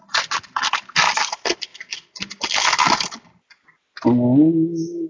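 Foil wrapper of a trading-card pack crinkling and tearing open, a quick run of crackles lasting about three seconds. About a second later a man gives one long, drawn-out hum.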